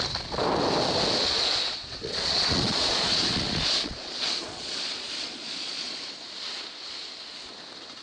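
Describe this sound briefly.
Wind rushing over the microphone of a skier's goggle camera, together with the scrape of skis on packed snow.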